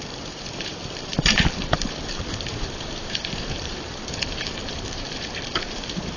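Underwater speargun shot heard about a second in: a single sharp crack as the spear is released and strikes the fish, with a short rattle after it. The rest is steady underwater hiss with scattered faint clicks.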